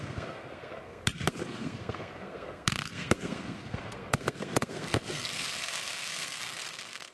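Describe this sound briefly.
Pangu Fireworks 'Vermillion Bird' fireworks cake firing.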